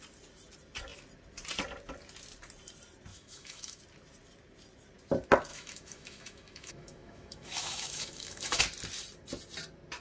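A plastic freezer bag rustling and crinkling as the dough inside it is rolled flat with a wooden rolling pin and handled into a metal steamer tray, with two sharp knocks, one about halfway through and a louder one later.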